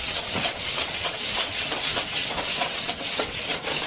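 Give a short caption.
Hand tools working on the engine.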